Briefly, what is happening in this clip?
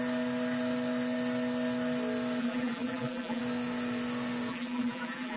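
Electric spindle drink mixer running steadily with a humming whine as it blends a milkshake in its steel cup.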